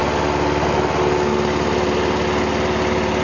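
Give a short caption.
Honda GXV120 single-cylinder four-stroke engine of a Honda HR 214 lawn mower running at a steady speed.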